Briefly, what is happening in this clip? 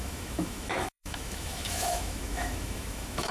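Small irregular metal clicks and taps as the screws and needle plate of a Jaguar 592 portable sewing machine are undone and lifted off by hand.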